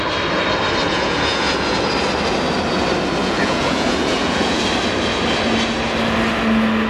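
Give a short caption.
Jet airliner's engines during a landing.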